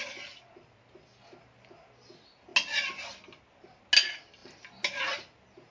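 Metal ladle scraping against the inside of a wok as sauce and vegetables are scooped out, four scrapes with the sharpest ones about two and a half and three and a half seconds in.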